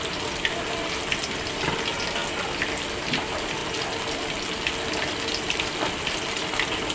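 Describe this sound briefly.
Battered banana slices deep-frying in hot oil in a wok: a steady sizzle with many small crackling pops.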